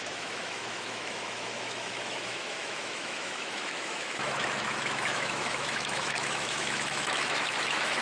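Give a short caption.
Small stream of landfill runoff water rushing and trickling over rocks, growing steadily louder as the water pouring from a culvert pipe comes closer.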